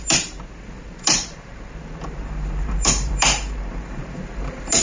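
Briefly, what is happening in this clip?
Rotary selector switches on a valve tester clicking through their detents as the knobs are set from the settings chart. There are ten sharp clicks, in pairs, a single and a final group of three.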